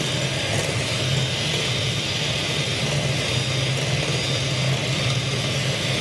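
Electric hand mixer running steadily, its beaters whisking egg batter for a Swiss roll sponge. The batter is still runny and not yet thick enough for a drop to fall slowly.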